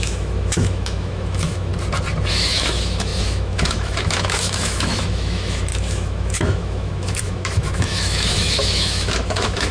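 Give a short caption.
Paper liner crinkling and rustling with many small irregular clicks as it is pressed and folded into the corners of a wooden soap mold, over a low steady hum.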